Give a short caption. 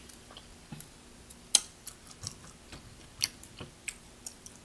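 Close-up chewing and biting of crispy battered fried chicken wings, the flaky, crunchy crust crackling in irregular sharp crunches.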